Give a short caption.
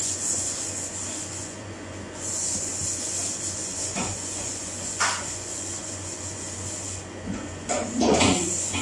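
Scattered knocks, scrapes and rubs of kitchen food preparation: a cutting board scraped against a mixing bowl and a glass bottle of cooking oil handled by gloved hands, over a low steady hum.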